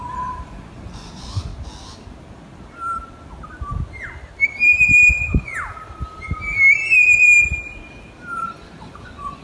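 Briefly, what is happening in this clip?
Butcherbird singing.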